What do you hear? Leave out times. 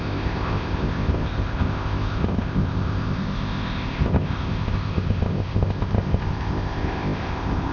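Car engine running while driving, its pitch drifting up and down a little with speed, over steady road and wind noise.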